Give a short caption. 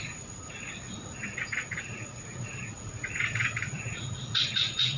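Forest wildlife.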